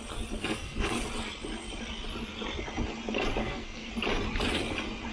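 2019 Marin Bobcat Trail mountain bike rolling over a bumpy dirt singletrack: tyre noise on the trail with irregular knocks and rattles from the bike as it hits bumps and roots.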